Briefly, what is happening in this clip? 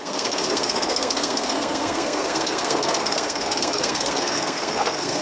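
Gauge 1 live-steam model locomotive working, its exhaust a rapid, even beat under a steam hiss.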